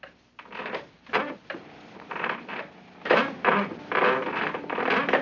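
Shoes tapping and scuffing on wooden deck boards, irregular at first and growing busier and louder.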